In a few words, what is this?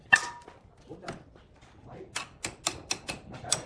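hammer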